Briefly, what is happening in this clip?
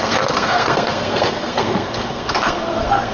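Makeup packaging being handled and set down on a table: scattered sharp clicks and light knocks of cardboard boxes and plastic cases, with faint voices in the background.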